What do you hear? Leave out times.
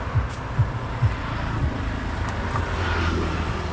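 A motor vehicle's engine running with a steady low rumble.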